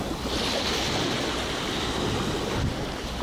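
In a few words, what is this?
waves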